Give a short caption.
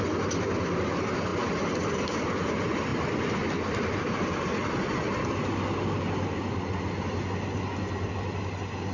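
Preet 987 combine harvester running while harvesting: a steady mechanical din of engine and working machinery, with scattered light ticks.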